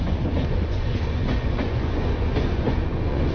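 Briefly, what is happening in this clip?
Passenger train running: a steady heavy rumble with wheels clicking over rail joints.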